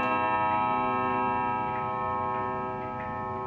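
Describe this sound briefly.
Hermle triple-chime wall clock striking six o'clock.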